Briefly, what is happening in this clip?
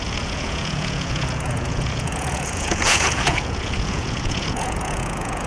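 Steady rolling noise of a bicycle riding on a paved street, picked up by a small action camera mounted low beside the chainring. A few sharp knocks and rattles are scattered through it.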